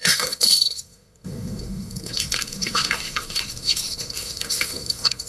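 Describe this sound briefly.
Rusty steel parts fizzing and dripping in a rust-removal bath, and water splashing over them, for the first part.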